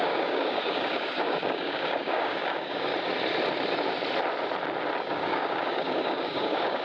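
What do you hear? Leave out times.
Engines of a line of vintage tractors, Ford, Fordson and grey Ferguson models among them, running steadily as they drive past one after another, blending into one continuous engine sound.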